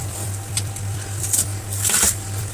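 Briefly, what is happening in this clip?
Chef's knife slicing spring onions on a plastic cutting board.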